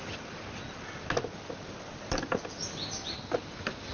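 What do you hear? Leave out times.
A few scattered sharp taps and knocks of kitchen utensils against bowls on a table.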